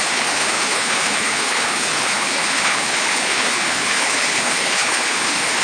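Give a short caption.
Very heavy rain pouring down in a steady, dense hiss, splashing onto water sheeting over a concrete floor and onto potted plants.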